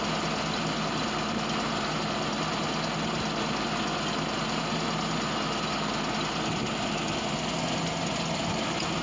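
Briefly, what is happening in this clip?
Tandem-axle grain dump truck's engine idling steadily, with a few light clicks over the hum.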